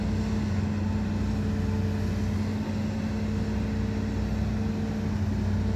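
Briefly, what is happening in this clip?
Hitachi Zaxis 210LCH excavator's Isuzu diesel engine running at a steady working speed as it digs, a constant drone.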